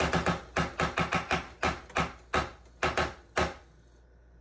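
A knife chopping on a cutting board: a quick run of sharp chops, about five a second, that stops after about three and a half seconds and starts again at the very end.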